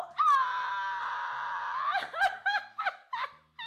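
A woman's long, high-pitched scream held for about two seconds, then breaking into laughter.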